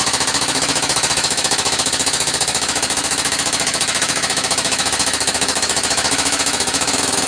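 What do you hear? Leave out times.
Impact wrench hammering on a rusted 12 mm exhaust heat-shield bolt, working it loose.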